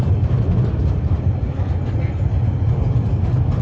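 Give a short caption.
Freight train's log-laden flat wagons rolling past at close range: a steady low rumble of steel wheels on rail, with occasional light clicks.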